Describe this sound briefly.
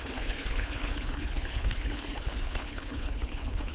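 Mountain bike rolling over a loose desert dirt-and-gravel trail: steady tyre crunch and small rattles, with low wind rumble on the microphone.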